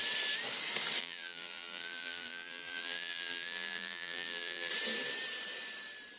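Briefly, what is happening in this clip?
Angle grinder with a sanding disc working the wooden grip and copper fitting of a sword hilt: a high whine that wavers in pitch.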